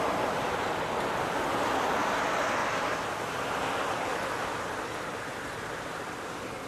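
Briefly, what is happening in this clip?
Jet engine noise of a Boeing 777-200 climbing away after takeoff.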